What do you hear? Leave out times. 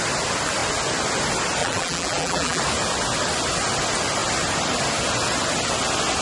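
Water from a stream cascading over rocks: a steady, even rush.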